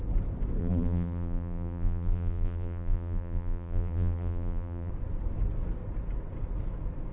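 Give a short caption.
Inside the cabin of a Toyota Noah 70-series minivan driving downhill.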